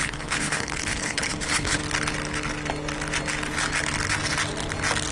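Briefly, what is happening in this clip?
A plastic 5x5x5 Rubik's cube being turned rapidly by hand: a dense clatter of clicks as its layers snap round, in runs with brief pauses between them.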